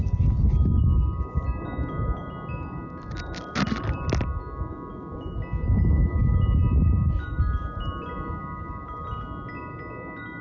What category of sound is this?
Sound effects > Objects / House appliances